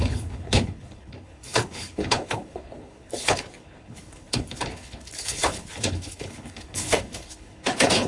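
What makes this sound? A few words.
door and knife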